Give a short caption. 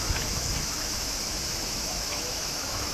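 A steady, high-pitched chorus of insects.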